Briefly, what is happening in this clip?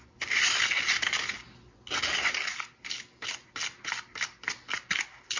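White plastic spoon stirring and scraping thick grout paste in a clear bowl.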